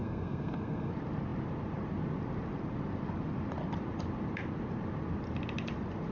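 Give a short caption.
Small plastic clicks and snaps of a cushion compact case being handled.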